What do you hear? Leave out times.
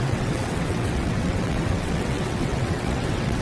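Steady rushing of muddy floodwater.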